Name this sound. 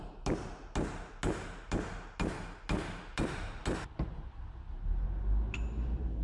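hammering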